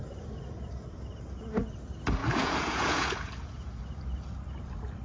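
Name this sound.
water splash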